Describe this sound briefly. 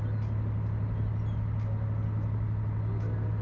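A fishing charter boat's engine droning steadily.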